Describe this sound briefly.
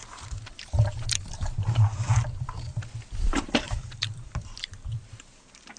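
Microphone being handled and moved on its boom arm.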